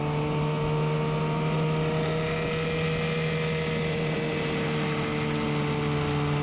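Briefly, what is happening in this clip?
A 1979 Evinrude 6 hp two-stroke outboard runs steadily, pushing a small aluminium jon boat at speed, with water rushing along the hull.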